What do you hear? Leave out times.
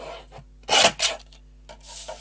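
Paper being cut.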